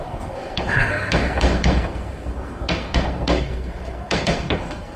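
Chalk tapping against a chalkboard as letters and symbols are written: a series of sharp taps in quick groups of two or three, starting about a second in.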